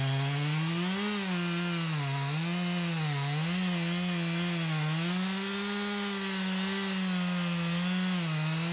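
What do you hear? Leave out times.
Two-stroke chainsaw running at full throttle while cutting an oak log. Its pitch repeatedly sags as the chain bogs down in the wood and rises again as it frees.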